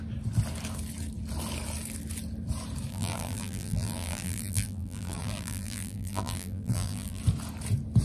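A hand kneading ground mutton paste into roasted gram flour in a steel pot: faint, irregular squishing and rustling, with a few light clicks.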